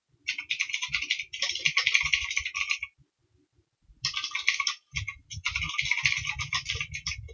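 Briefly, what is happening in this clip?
Computer keyboard being typed on in fast bursts of clicking keys, with short pauses between the bursts.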